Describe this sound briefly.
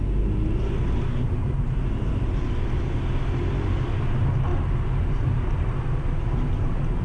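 A car driving along a town street: a steady low rumble of engine and road noise.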